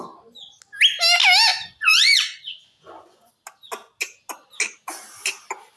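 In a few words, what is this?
parakeet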